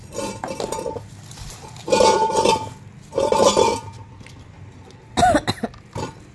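Handling noise of a steel ruler and a small chainsaw being moved and set down: three short bouts of metallic clinking with a faint ringing, then a sharp knock about five seconds in and a smaller one just after.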